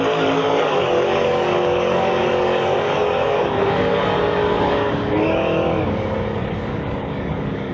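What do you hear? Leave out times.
Drag racing cars launching and running down the strip at full throttle.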